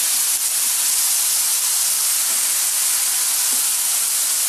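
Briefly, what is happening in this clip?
Chili balado sauce sizzling steadily in a wok around pieces of fried fish, stirred now and then with a wooden spatula.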